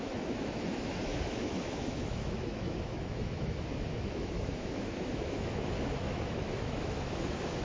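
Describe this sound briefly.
Ocean surf breaking and washing up the beach, with wind buffeting the microphone.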